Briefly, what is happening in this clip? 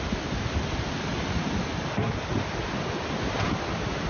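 Ocean surf breaking and washing up a sandy beach, with wind rumbling on the microphone.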